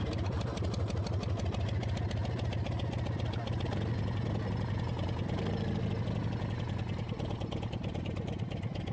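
Harley-Davidson Evolution V-twin engine of a 1993 custom chopper running at a steady idle, just after being started, with an even pulsing beat.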